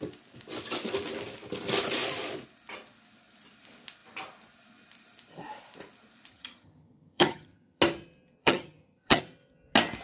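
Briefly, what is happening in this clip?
Molten aluminium poured from a crucible into a casting mould over a steady hiss, with metal clinks and scraping from the crucible and a small ladle.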